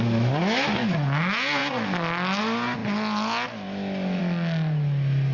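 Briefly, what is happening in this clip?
BMW M3 E30 rally car's S14 four-cylinder engine at full throttle on a stage, its pitch climbing in steps through the gears.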